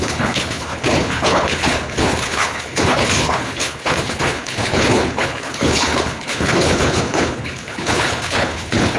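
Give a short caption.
Heavy hail falling: a dense, irregular clatter of thuds and taps as hailstones strike wet paving and garden pots.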